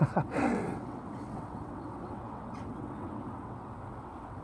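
Two short, loud calls falling in pitch just after the start. Then a low steady outdoor background until a single sharp click near the end: a putter striking a golf ball.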